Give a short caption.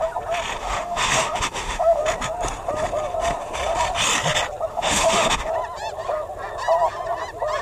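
Snow geese calling, a dense steady chorus of many overlapping honks. A few brief scuffing noises cut through it now and then.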